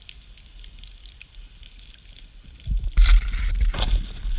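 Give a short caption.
Underwater diver propulsion scooter heard underwater, its motor whine climbing in pitch several times as it speeds up, over a rush of gurgling water.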